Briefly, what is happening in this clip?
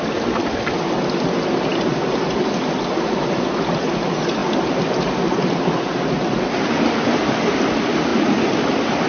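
Steady rushing of flowing water.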